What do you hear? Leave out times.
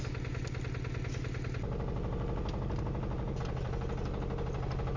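Walk-behind tiller engine running steadily while towing a loaded trailer.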